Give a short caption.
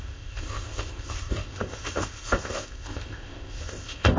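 Scrubbing inside a stainless steel saucepan with a little water: irregular rasping strokes against the pan's bottom, louder in a few spells. The rasp is the sound of food residue still stuck to the pan.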